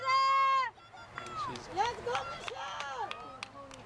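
Spectators shouting encouragement to passing runners. One loud, high, long-held yell comes in the first second, then several shorter yells rising and falling in pitch.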